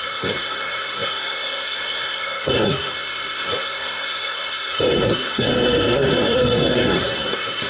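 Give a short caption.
Electric ducted fan running with a steady high whine while an afterburner is fired through a clear tube. Short bursts of rushing noise come first.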